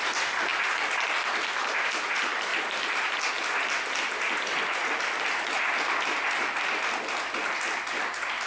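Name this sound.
applause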